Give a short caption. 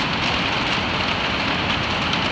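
Steady rain on the roof of a building: an even hiss with many faint, light ticks.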